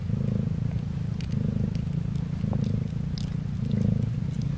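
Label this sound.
cat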